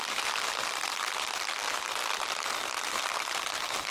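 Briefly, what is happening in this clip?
Steady rain pattering as a dense crackle of small drops.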